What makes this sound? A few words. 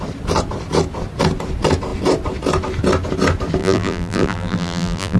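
scissors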